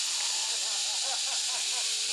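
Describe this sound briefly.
Nitro RC helicopter's glow engine running with a steady high hiss.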